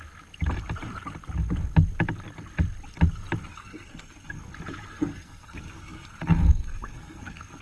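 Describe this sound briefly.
Choppy water lapping and slapping against the hull of a sea kayak under way.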